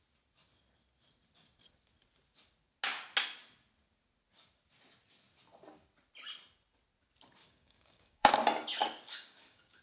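Crockery clinking: a bowl knocking against a glazed earthenware dish, once sharply about two and a half seconds in and in a longer clatter around eight seconds in, with faint rustles of flour and hands in between.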